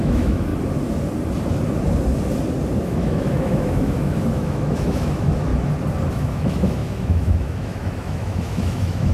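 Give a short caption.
Tram running along its track, heard from inside the passenger car: a steady low rumble of wheels and traction motors, with a few sharp clicks and knocks from the rails.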